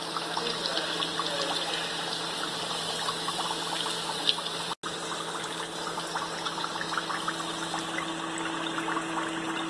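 Yeast donuts deep-frying in hot oil in an iron kadai: steady sizzling and bubbling with many fine crackles as the dough browns, a steady hum underneath. The sound briefly cuts out about four and a half seconds in.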